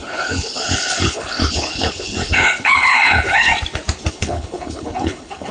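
Farm animal calls: a run of short repeated calls, then a louder, longer call about two and a half seconds in.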